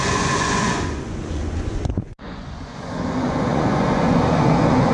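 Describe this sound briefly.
Pneumatic bead breaker on a tire changer machine pushing a car tire's bead off the rim. Compressed air hisses loudly in several long runs, each stopping abruptly.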